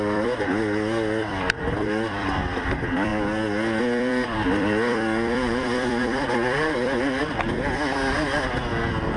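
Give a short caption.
Motocross motorcycle engine revving hard under racing throttle, its pitch rising and falling over and over as the rider opens and closes the throttle and shifts.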